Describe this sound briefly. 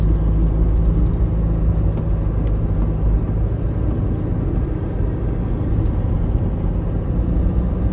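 A van being driven on the road, heard from inside the cabin: steady engine and road rumble.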